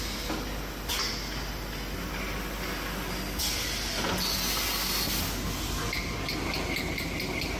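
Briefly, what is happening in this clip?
Toilet paper and kitchen towel rewinding machine running steadily, with short hisses now and then.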